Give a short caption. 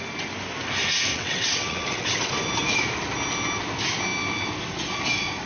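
Orange Mitsubishi Fuso 6x2 truck's diesel engine running under load on a steep climb, with a reversing alarm beeping steadily.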